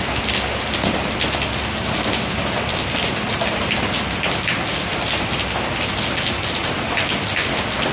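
Steady rain with scattered sharper drips landing on wet concrete.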